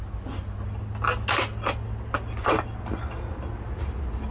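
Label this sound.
wood cracking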